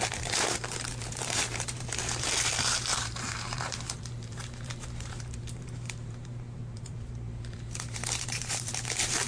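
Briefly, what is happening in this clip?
Foil wrappers of Panini Prizm football card packs crinkling and being torn open by hand, in irregular bursts with short pauses, over a steady low hum.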